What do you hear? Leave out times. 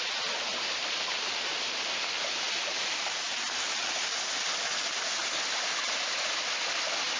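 Small waterfall.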